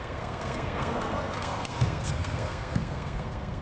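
Badminton rally in a large sports hall: sharp racket strikes on the shuttlecock, the loudest about two seconds in, over a steady reverberant din of play and voices.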